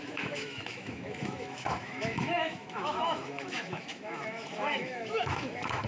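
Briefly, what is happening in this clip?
A volleyball being struck during a rally.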